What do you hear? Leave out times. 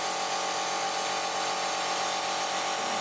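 Chinese CO2 laser cutter running a cutting test program: a steady mechanical hum as the cutting head moves along, with a low tone that shifts several times as the motion changes between cuts.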